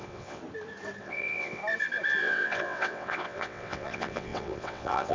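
Rugby players' voices calling out on the pitch, with several long, steady whistle tones in the first half and a few sharp knocks about two and a half seconds in. The shouting grows louder near the end.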